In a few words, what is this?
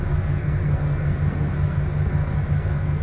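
ship engine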